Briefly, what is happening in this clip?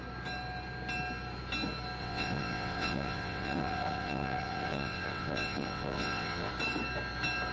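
US Army 2-8-0 steam locomotive No. 610 running around its train.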